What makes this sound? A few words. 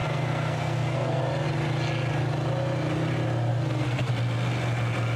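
truck engine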